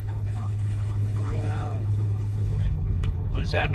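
A boat's engine droning steadily on deck, with a short voice over it. About three seconds in the sound changes to a lower engine hum inside the cabin, and a man starts talking.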